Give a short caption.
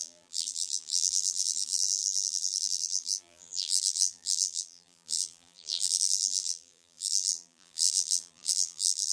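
Golden-headed cisticola (burung flamboyan) singing.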